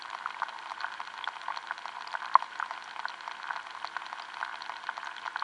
hydrophone recording in Mooste lake Estonia